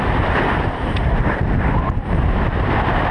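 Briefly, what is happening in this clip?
Wind buffeting the microphone, with tyre and road noise, as an electric mountain bike descends a paved road at speed.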